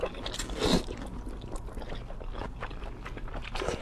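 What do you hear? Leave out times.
A person slurping up and chewing a mouthful of mianpi, wide cold wheat-starch noodles, close to the microphone.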